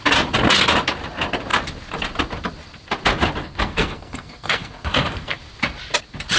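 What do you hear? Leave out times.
Irregular sharp clicks and knocks of hand-tool work.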